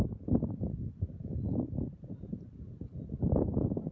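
Wind buffeting the microphone: an uneven low rumble that comes in gusts.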